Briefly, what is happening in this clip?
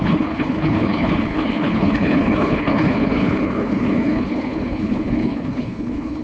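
Yellow JR West 115 series electric train passing close by, its wheels clicking over the rail joints with a steady hum underneath.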